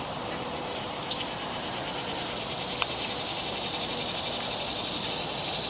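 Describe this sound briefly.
Summer outdoor ambience: a steady chorus of insects chirring.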